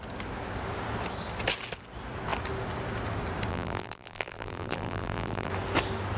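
A handful of short sharp clicks and taps over a steady outdoor background: a blue jay and a gray squirrel landing on and picking peanuts and seeds from a plastic feeder dish.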